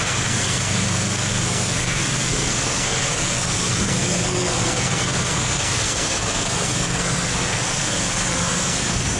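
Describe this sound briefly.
Steady industrial noise of mussel-processing machines and conveyors running, a low hum under a loud even hiss.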